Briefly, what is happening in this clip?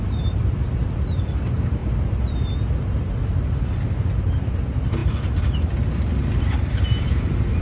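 Wind buffeting the microphone: a steady low rumble with no engine note.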